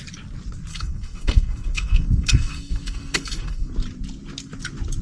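People eating with their hands, with chewing and lip-smacking and short sharp clicks scattered throughout, over a low steady rumble.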